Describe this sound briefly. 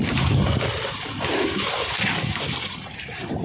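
Wind rumbling on the microphone aboard a small wooden fishing boat.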